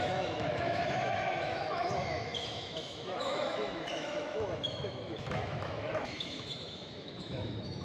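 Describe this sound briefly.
A basketball game in a gymnasium: a ball bouncing on the hardwood court amid the voices and shouts of players and spectators, all echoing in the hall.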